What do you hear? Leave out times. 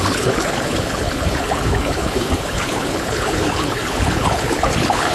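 Steady noise of running water, with scattered short clicks and knocks.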